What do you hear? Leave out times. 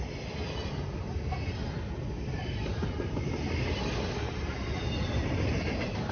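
Freight train cars rolling past close by: a steady rumble of steel wheels on rail, with repeated clickety-clack as the wheels cross rail joints.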